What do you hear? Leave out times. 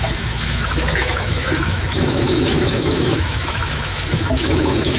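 Bathroom washbasin tap running, with water cupped in the hands and splashed on the face.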